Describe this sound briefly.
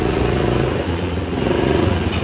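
A motor vehicle engine running steadily.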